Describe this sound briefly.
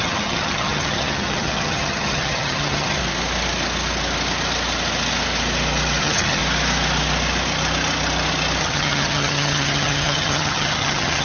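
1923 Ford Model T's four-cylinder side-valve engine idling steadily.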